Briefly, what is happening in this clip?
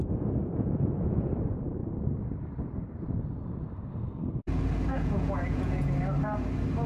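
Jet airliner landing on a runway: a loud, rough rumble of engine noise mixed with wind buffeting the microphone.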